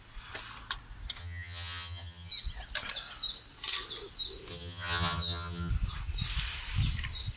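A songbird calling nearby, a long run of short, high, down-slurred notes repeated about three times a second from about one and a half seconds in. A few faint handling clicks accompany it, with a sharp click about three and a half seconds in.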